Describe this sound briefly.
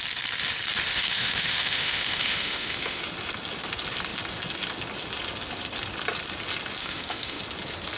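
Chopped potatoes, carrots, tomatoes and a meatball frying in a metal pan over a campfire.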